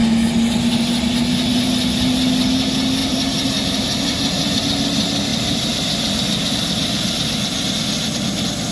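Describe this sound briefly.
Airbus H125 helicopter's Safran Arriel turboshaft engine and main rotor running up on the ground: a steady turbine rush with a low tone that slowly rises in pitch as the rotor gathers speed.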